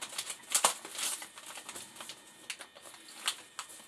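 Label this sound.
wrapping paper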